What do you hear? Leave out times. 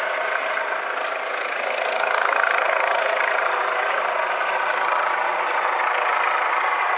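Helicopter hovering: a steady drone from its rotor and turbine.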